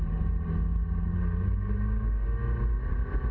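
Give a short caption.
Honda Civic race car's four-cylinder engine heard from inside the cabin, running steadily at low revs under a heavy low rumble.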